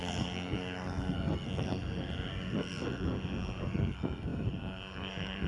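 Radio-controlled aerobatic airplane's engine and propeller running steadily as the plane flies past low and climbs away.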